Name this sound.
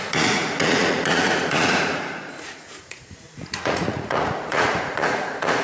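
hammer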